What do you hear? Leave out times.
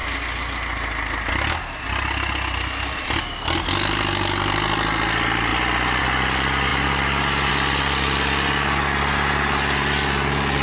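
MTZ tractor's turbocharged diesel engine working under heavy load hauling timber.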